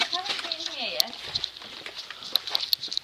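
Indistinct voices of people nearby, with scattered light clicks and short high ticks.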